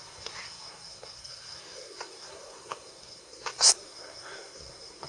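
Night insects trilling steadily on one high continuous note, with a few soft clicks and one sharp click about three and a half seconds in.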